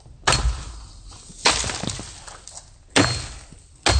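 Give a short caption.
A blade chopping into wood: seven sharp chops at uneven intervals, a few of them with a brief metallic ring.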